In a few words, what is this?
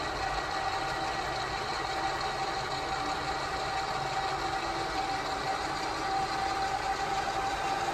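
stabilizer motor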